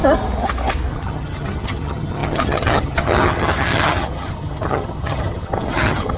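Crickets and other night insects chirping, with a thin steady high trill coming in about halfway through, over faint scattered rustles and taps of handling.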